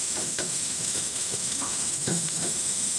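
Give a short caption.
Beef ribs sizzling on a hot grill grate, a steady hiss. Several short clicks of metal tongs against the grate and ribs come as the ribs are turned and moved.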